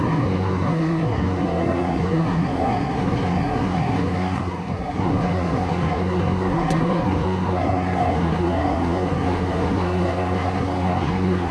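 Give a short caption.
Timberpro TL745C feller buncher running under work with its 24-inch hot saw head.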